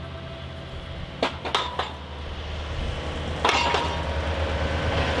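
An engine idling with a steady low hum, with sharp metallic knocks and clinks over it: a cluster about one and a half seconds in and another near four seconds, ringing briefly.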